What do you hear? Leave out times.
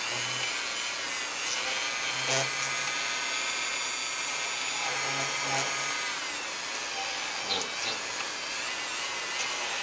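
Handheld rotary tool running at reduced speed with a small bit, drilling a series of small round window holes through a photo-etched metal template into a plastic model hull. Its steady whine sags in pitch and recovers several times as the bit bites into the plastic, with small clicks and knocks between holes.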